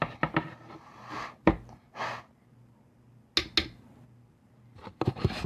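Handling of a makeup brush and eyeshadow palette close to the microphone: several sharp clicks and taps, with short rubbing scrapes in between.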